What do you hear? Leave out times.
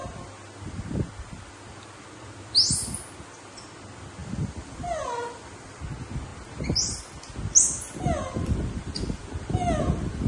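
Baby macaques giving about five short, high-pitched squeaks, each rising steeply in pitch, with fainter falling whimpers between them.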